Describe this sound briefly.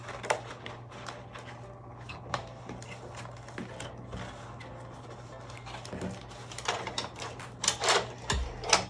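Light clicks and rustles of a wire-bound notebook being handled.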